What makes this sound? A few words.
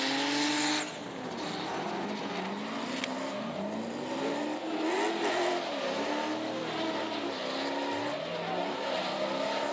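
drift car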